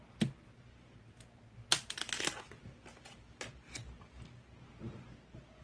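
Tarot-size cardstock cards handled on a wooden table. There is one sharp tap about half a second in, then a quick run of papery clicks and slides around two seconds in as the top card is taken off the deck, and a few lighter taps after.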